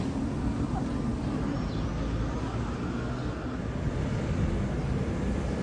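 Sóller electric tram running toward the listener along its street track: a steady low rumble that grows louder near the end as it comes closer.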